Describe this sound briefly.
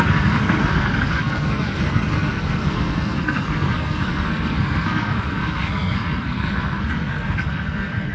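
Wheels of a long freight train's cars rolling on the rail at speed.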